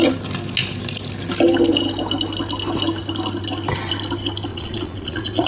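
A thin stream of water from a kitchen faucet runs into a plastic water bottle in a sink, with irregular splashes and drips as a cat's paw bats at the stream.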